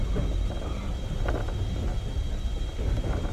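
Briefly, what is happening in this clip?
JR 415 series electric multiple unit running, heard from inside the car: a steady rumble of wheels on rail with clicking over the rail joints.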